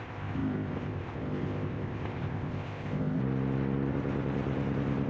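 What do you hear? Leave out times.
TVS Raider 125's single-cylinder engine running through an aftermarket exhaust while the bike is ridden.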